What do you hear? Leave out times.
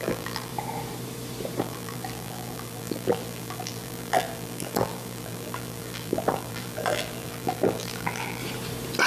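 A man drinking water from a glass in a series of soft, irregular swallowing gulps.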